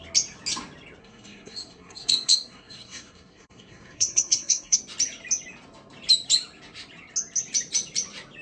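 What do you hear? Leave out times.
Caged kakariki (red-fronted parakeets) chattering.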